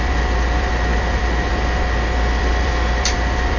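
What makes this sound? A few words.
background hum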